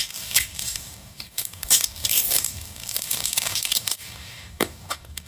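A paper wrapper is being peeled and torn off a plastic surprise-egg capsule, with rustling and crinkling. A few sharp clicks of the plastic shell come early on and about four and a half seconds in, the last as the capsule is snapped open.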